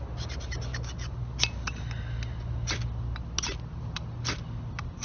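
A ferrocerium fire-starter rod scraped against a metal edge in a series of short, sharp strikes, the loudest about one and a half seconds in; each stroke is a spark-throwing strike.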